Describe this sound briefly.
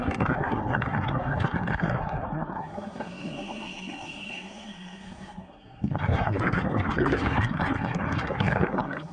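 Scuba diver breathing through a regulator underwater.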